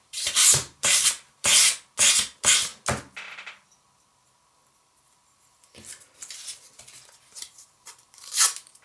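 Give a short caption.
Hand sanding on 400-grit sandpaper.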